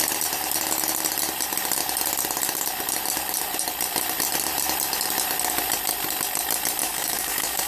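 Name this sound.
model engine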